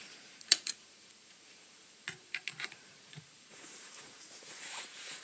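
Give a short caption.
Metal hand tools being handled on a steel-topped workbench: locking pliers clamping a thin strip of silicon steel.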